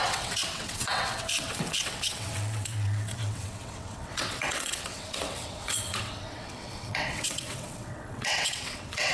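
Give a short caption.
Hand tools and loose metal parts clicking and clinking irregularly while bolts are taken off a Kawasaki KX125 dirt bike engine's top end.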